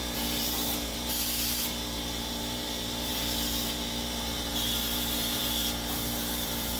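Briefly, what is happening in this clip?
Air-fed undercoating spray gun hissing in several short bursts as Krown rust-inhibitor oil is sprayed onto a truck's underbody, over a steady mechanical hum.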